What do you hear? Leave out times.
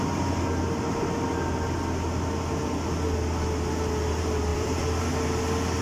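Vehicle engine and tyre noise heard from inside the cab while driving along a dirt road: a steady low hum with no sudden knocks or changes.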